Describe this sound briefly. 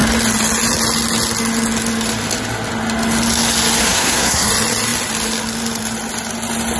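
Shark Navigator upright vacuum running and pushed back and forth over a rug, sucking up glitter and confetti debris with a light crunch.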